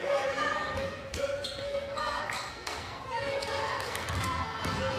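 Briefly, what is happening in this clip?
Basketball dribbled and bouncing on a hardwood gym floor during play, with players and spectators shouting and calling out continuously, echoing in a large hall.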